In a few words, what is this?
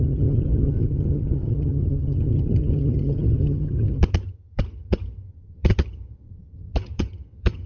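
shotgun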